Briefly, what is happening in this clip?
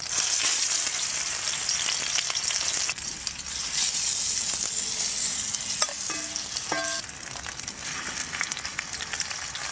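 Steaks searing in oil in a cast-iron pan, a steady sizzle throughout.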